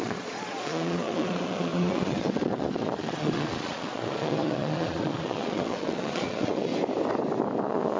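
Speedboat engine running at speed, a steady hum that shifts pitch now and then, under the rush of water and spray, with wind on the microphone.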